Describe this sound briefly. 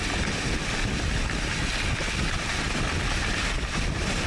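Mountain bike running fast down a dirt trail, heard from a camera on the handlebars: a steady rumble of wind on the microphone mixed with the tyres and bike rattling over the dirt.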